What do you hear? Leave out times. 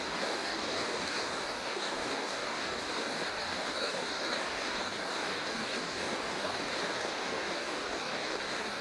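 Rainwater rushing steadily down a narrow concrete drainage channel, mixed with heavy rain falling on standing water.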